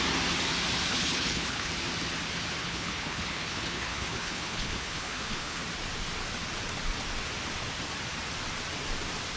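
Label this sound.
rain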